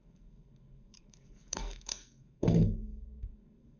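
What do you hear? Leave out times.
Speaker wire being stripped by hand with a cutting tool.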